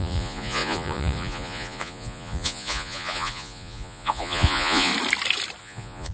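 Water splashing and pouring as a metal pot on a long pole is dipped into a shallow, muddy ditch and lifted out full, with a few sharp knocks.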